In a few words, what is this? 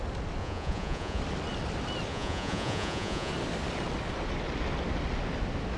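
ocean waves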